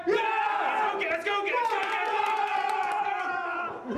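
Several men shouting together in a loud, drawn-out group yell, their voices overlapping.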